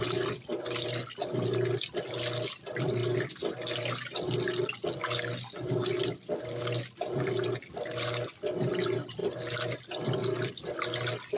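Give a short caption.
Electrolux LAC 12 top-loading washing machine agitating on its turbo program.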